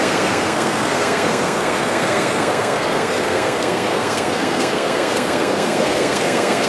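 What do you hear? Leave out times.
Icy waterfall running: a steady, even rush of falling water.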